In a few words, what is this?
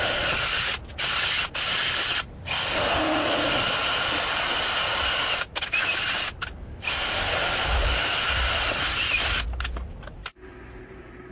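drill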